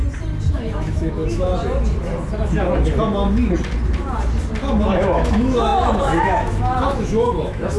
after hours on the bike, having a break at a pub in Tezno.